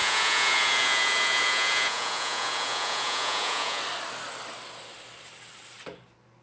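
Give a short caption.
A sycamore workpiece spinning on a wood lathe being worked.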